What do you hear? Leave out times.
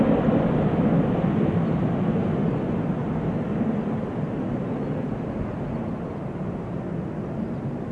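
Jet noise of an E-3A Sentry's four Pratt & Whitney TF33 turbofan engines as the aircraft climbs away, a steady rushing sound that fades gradually as it recedes and loses its higher sound.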